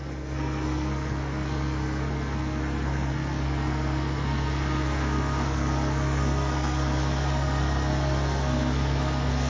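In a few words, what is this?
engine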